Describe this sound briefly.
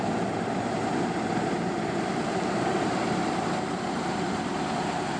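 Diesel engine of a vintage semi tractor running as the truck drives slowly across pavement, growing steadily louder as it comes closer.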